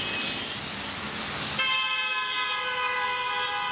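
Street traffic noise, then about two seconds in a vehicle horn sounds one long steady blast of several tones at once, which stops abruptly near the end.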